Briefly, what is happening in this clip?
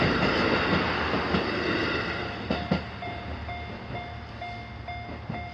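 Railway crossing warning bell ringing in a steady, rapid ding-ding pattern.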